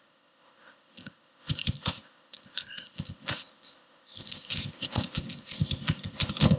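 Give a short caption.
Typing on a computer keyboard, in quick runs of keystrokes with short pauses between them.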